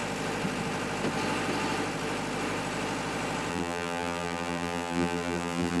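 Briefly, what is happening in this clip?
Diesel generator and electric Wood-Mizer LT70 sawmill running steadily between cuts, with no log being sawn.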